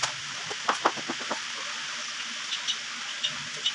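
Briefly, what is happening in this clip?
Scattered knocks and clacks of lumber and tools being handled, over a steady hiss.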